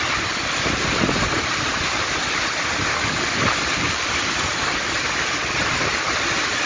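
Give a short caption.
Steady rushing roar of a mud-laden mountain river in flood.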